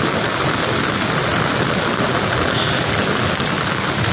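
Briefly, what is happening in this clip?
Steady rain falling on open water, a constant even hiss.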